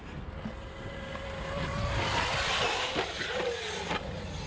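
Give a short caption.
Traxxas UDR electric RC truck driving over rough, rutted ground.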